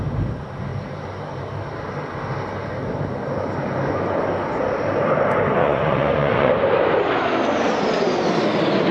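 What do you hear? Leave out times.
Jet engine roar of an F/A-18F Super Hornet's twin General Electric F414 turbofans during takeoff and runway roll, with sudden jumps where the sound changes.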